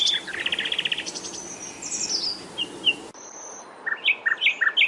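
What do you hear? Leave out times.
A reed warbler singing: loud bursts of varied, harsh chattering phrases and fast runs of repeated notes, broken by short pauses.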